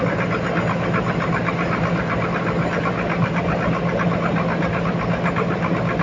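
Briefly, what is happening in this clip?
Large band sawmill running with a steady machine hum.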